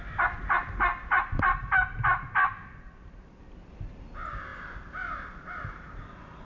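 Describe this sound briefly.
Turkey yelping.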